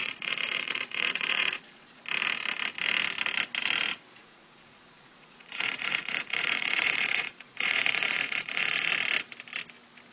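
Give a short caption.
Coil-type putt-putt steam boat running, its copper coil vibrating against a mini Altoids tin and the bottom of a Coke can to give a fast, high metallic rattle.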